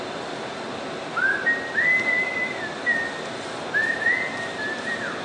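A person whistling a tune in two short phrases, a few held and gliding notes each, over the steady background noise of a large shop.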